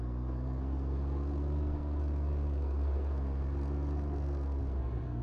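Can-Am Ryker 900's three-cylinder Rotax engine running at low road speed, its pitch rising a little about a second in, holding steady, then dropping near the end as the trike slows.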